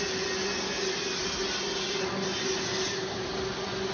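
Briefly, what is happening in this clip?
SHMCF3022 wood lathe running with its rotating cutter head cutting a spinning wooden blank: a steady motor hum under the rough hiss of wood being cut away.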